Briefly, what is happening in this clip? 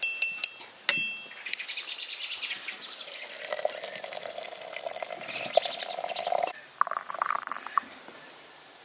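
Light clinks and knocks of a porcelain teapot, its lid and a cut-glass dish of loose black tea being handled at a brass samovar.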